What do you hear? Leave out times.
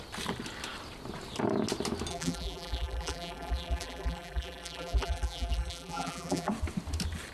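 Kitchen knife slicing raw pork and knocking on a wooden stump chopping block, with irregular clicks and thuds from handling the meat.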